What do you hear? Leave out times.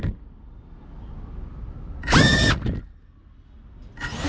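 Ducted-prop FPV cinewhoop (GEPRC CineLog35) brushless motors and propellers whining under throttle, the pitch wavering as the throttle moves.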